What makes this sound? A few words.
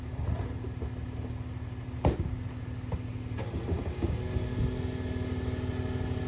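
garbage truck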